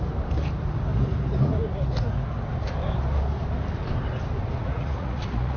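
Car engine running at low revs, a steady low hum as the car rolls slowly, with a few light clicks.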